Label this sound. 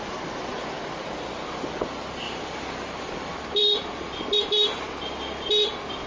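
vehicle horn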